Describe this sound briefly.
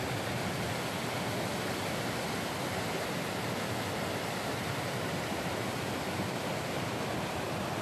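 A river pouring down a small rocky cascade into a pool: a steady, even rush of water.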